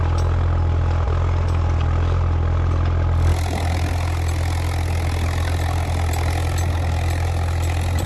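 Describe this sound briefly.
Tractor engine running steadily under load while ploughing, heard close with a strong low drone.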